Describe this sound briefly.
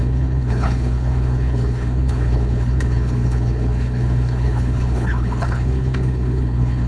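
Bobcat E20 mini excavator's diesel engine running steadily while the machine digs, with occasional sharp clanks as the steel bucket works through hard slag fill.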